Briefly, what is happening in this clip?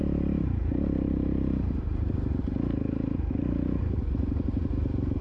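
Off-road dirt bike engine running under way, its pitch rising and falling with the throttle as the bike is ridden along a rough dirt trail.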